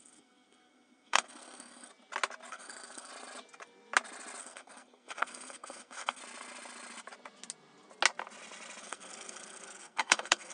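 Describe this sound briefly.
Hand sanding the edge of an oak board with a sanding sponge.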